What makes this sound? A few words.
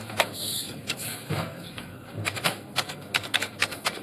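typewriter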